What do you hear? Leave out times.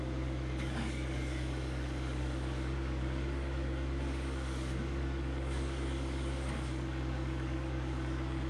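John Deere 1025R compact tractor's three-cylinder diesel engine running steadily.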